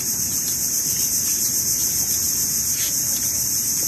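Steady, high-pitched chorus of insects, with a low rumble beneath it and a faint click about three seconds in.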